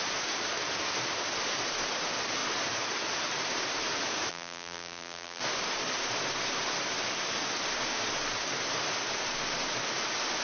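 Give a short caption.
Small waterfall pouring over a rock ledge: a steady, unbroken rush of falling water.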